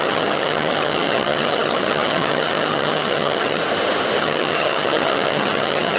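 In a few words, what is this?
river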